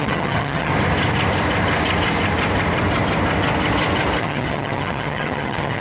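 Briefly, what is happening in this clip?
Diesel freight locomotives working a long freight train up a grade: a steady, loud engine drone over the rumble of the passing cars, with a few brief high hisses or squeals.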